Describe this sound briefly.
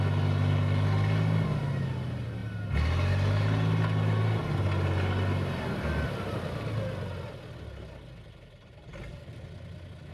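SAME Laser 110 tractor's diesel engine working under load while dragging logs uphill.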